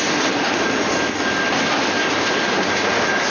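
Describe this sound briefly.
Georgia Central freight train passing close by at speed.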